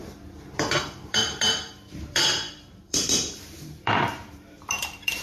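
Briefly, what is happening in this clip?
Glass knocking again and again against a stainless-steel stand-mixer bowl: a dozen or so irregular, sharp clinks with short ringing, as icing sugar is tapped out of it.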